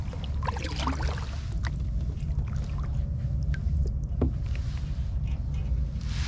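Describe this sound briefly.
Kayak paddle strokes splashing in the water.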